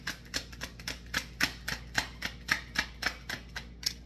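A tarot deck being shuffled by hand, packets of cards clicking against each other about four times a second in a steady rhythm.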